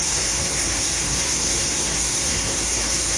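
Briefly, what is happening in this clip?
Water from a man-made rock waterfall falling into a pool, a steady splashing rush.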